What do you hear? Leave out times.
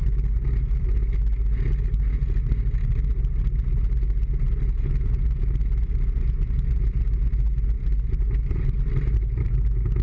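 Steady low rumble of a vehicle driving slowly through city traffic, picked up by a camera mounted on its front fender.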